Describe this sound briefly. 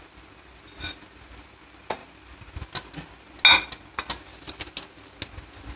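Hand mixing a coarse vada mixture in a stainless steel bowl: scattered light clicks and taps of fingers and the bowl against steel.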